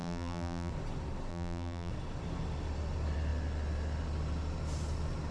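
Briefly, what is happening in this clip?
Tow truck driving on the highway.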